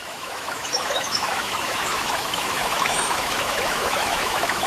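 Rushing, splashing water with fine crackling splashes, fading up from silence and growing slowly louder.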